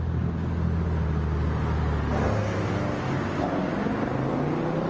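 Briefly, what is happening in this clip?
Several cars driving past one after another, among them a BMW Z3 coupe, a Dodge Durango and an Audi RS6 Avant. Their engine notes rise and fall as they accelerate away, with a brief sharp rev late on.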